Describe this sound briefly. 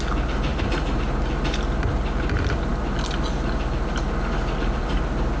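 Two people chewing spoonfuls of soft rehydrated freeze-dried chili mac, with scattered small clicks, over a steady low hum.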